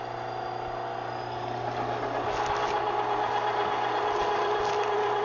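Electric meat grinder motor running steadily while grinding seasoned, cured meat, its hum getting louder about halfway through, with a couple of sharp clicks. The sound cuts off suddenly just before the end.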